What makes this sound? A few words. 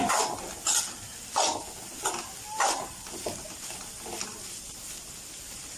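spoon stirring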